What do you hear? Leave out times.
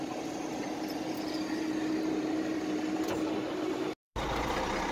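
CAT D8 bulldozer's diesel engine running, heard from inside the cab.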